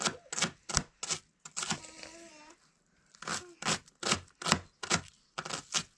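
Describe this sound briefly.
Knife chopping food on a cutting board.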